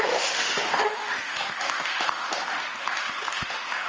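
Spectators clapping and applauding: a dense patter of hand claps, with a few voices mixed in.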